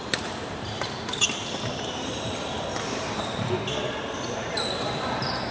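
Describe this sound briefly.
Badminton rally in a large indoor hall: sharp racket strikes on the shuttlecock and short high squeaks of court shoes on the wooden floor, over a background murmur of voices.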